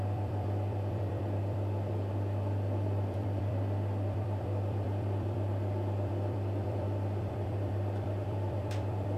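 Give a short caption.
Electrolux EWF 16589 W front-loading washing machine spinning fast.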